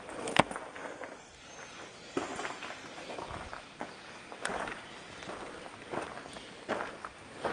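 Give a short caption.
Irregular footsteps on a dirt floor, with scattered light knocks and rustles.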